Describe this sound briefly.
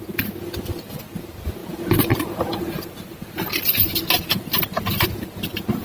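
Scattered light clicks and rattles of car wiring and small hand tools being handled.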